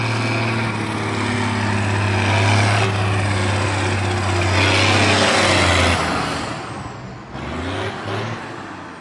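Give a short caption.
Zetor 16145 tractor's six-cylinder turbo diesel, its silencer swapped for a straight pipe, running as the tractor drives closer, growing steadily louder.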